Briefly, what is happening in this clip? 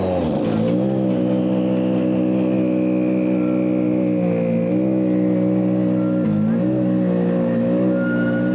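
M-Sport Ford Fiesta RS WRC's turbocharged 1.6-litre four-cylinder engine being blipped.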